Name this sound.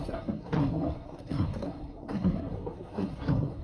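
footsteps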